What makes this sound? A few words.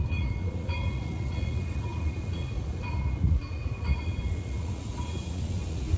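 wind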